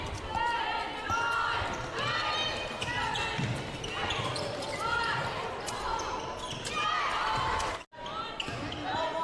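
Game sound from an indoor basketball court: basketball shoes squeaking on the hardwood floor in many short chirps, with a ball bouncing and players' voices, echoing in a large hall. The sound breaks off briefly about eight seconds in, then the same kind of court noise resumes.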